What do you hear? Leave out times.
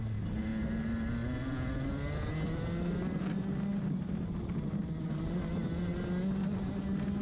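Rotax 125cc single-cylinder two-stroke kart engine at race speed, heard onboard. Its pitch keeps rising under throttle and dropping as the driver lifts off for corners, several times over.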